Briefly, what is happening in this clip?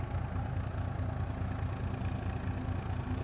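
ChME3 diesel shunting locomotive hauling a freight train, its six-cylinder diesel engine giving a loud, steady, throbbing low rumble as it approaches.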